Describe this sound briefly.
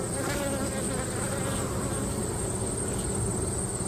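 Honeybee colony buzzing steadily around an open hive during a frame inspection.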